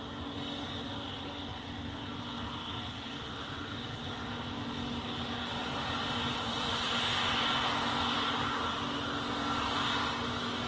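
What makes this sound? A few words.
jet engine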